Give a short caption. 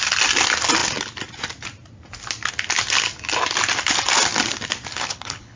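A stack of Panini Mosaic basketball trading cards handled and sorted through by hand.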